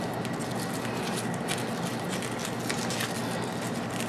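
Potting soil crumbling and boat lily roots and leaves rustling as hands work at a root ball, a faint scatter of soft crackles and light clicks.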